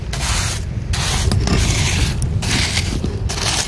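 Sand being scraped and pushed over a wood fire around the cooking pots, in several rough strokes with short gaps between them. The fire is being partly smothered so the rice can finish steaming.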